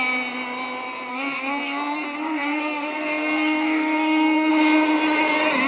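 Aeromarine Conquest Cat RC gas boat's CC Racing 260 two-stroke engine on a tuned steel pipe, running flat out: a steady, high-pitched engine whine. It grows louder from about halfway through as the boat passes, with a brief dip in pitch near the end.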